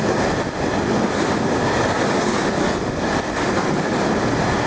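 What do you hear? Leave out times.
Freight train of loaded open box wagons running through a station at speed.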